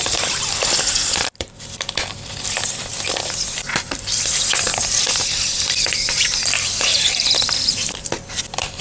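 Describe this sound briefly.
Fresh blocks of Sports Chalk gym chalk crunched and crumbled in wet hands: a stream of sharp crackling crunches over a hissing sizzle as the chalk soaks up water.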